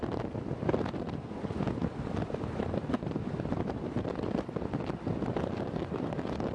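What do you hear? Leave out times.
A vehicle driving over beach sand: steady engine and tyre noise with wind buffeting the microphone.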